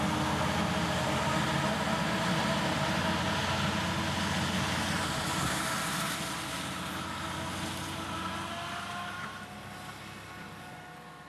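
Tractor and maize-chopping machinery running steadily in a harvest field, a constant engine drone that fades out over the last few seconds.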